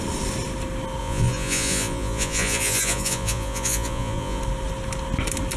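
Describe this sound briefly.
Clear plastic wrapper around a small disposable plastic spoon being handled and peeled open by hand.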